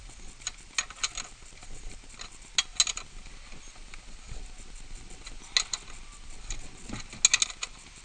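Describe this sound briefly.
Steel combination wrench clinking and clicking against nuts at the bottom of a mini dirt bike's front fork as they are turned, in irregular sharp metallic ticks.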